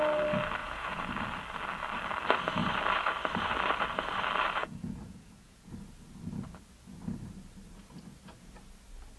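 The final note of a 78 rpm record on an acoustic Columbia Grafonola fades out about half a second in. The needle then rides the run-out groove, giving surface hiss with a soft swish repeating about once a revolution. The hiss cuts off suddenly about halfway through as the tone arm is lifted from the record, leaving only a few faint knocks as the arm is handled.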